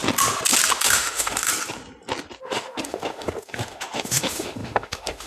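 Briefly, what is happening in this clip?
Crisp fried panipuri shells cracking and crunching as they are poked open and bitten, with chewing.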